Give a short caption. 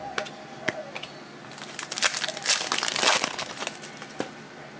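Hands handling trading cards, with small scattered clicks and flicks.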